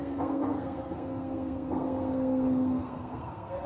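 Underground MRT train running, with a steady rumble under the whine of its electric traction motors. The whine slowly falls in pitch as the train slows, then cuts off about three seconds in.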